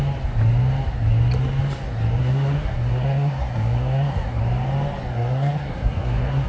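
Motor vehicle engine running steadily, its pitch wavering up and down in a regular rhythm about once every second.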